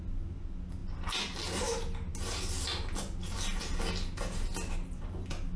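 Close-up chewing of a whole braised spicy squid: wet, irregular mouth clicks and smacks, with a louder bite about one and a half seconds in, over a steady low hum.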